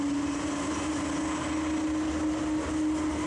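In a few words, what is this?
freight train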